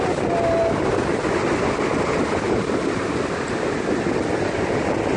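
Ocean surf breaking and washing up on a sandy beach, a steady rush, with wind on the microphone. The sound cuts out for an instant near the end.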